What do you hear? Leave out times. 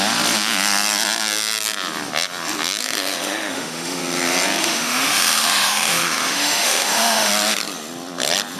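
Small-bore motocross bike engines revving hard and easing off as riders race past, the pitch rising and falling over and over through the jumps.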